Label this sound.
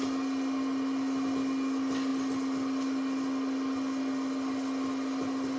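popcorn machine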